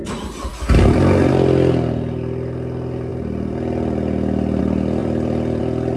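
2016 Ford Focus ST's turbocharged 2.0-litre four-cylinder starting up, heard at its twin tailpipes. It catches about half a second in with a brief flare of revs, then settles into a steady idle.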